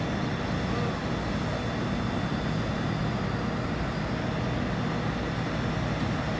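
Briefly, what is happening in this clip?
Mobile crane's engine running steadily, a low unchanging drone.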